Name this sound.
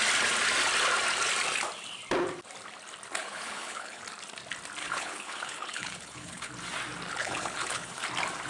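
wet cement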